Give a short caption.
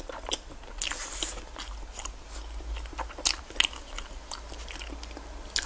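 Close-miked eating sounds: a person chewing and swallowing soft cream cake, with many small wet mouth clicks and smacks and the occasional spoon tap, over a steady low hum.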